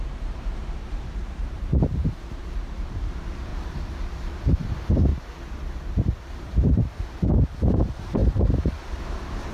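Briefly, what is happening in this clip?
Wind blowing across the microphone over a steady low rumble and hiss.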